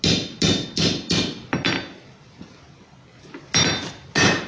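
Blacksmith's hand hammer striking a red-hot iron bar on an anvil to close up a scroll. There are five blows at about three a second, a pause of about two seconds, then three more blows near the end, each with a short metallic ring.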